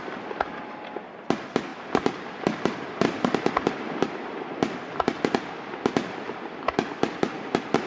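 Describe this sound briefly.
Aerial fireworks display firing a near-continuous barrage.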